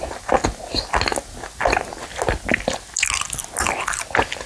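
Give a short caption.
Close-miked chewing of a small chocolate egg: irregular crunches and wet clicks.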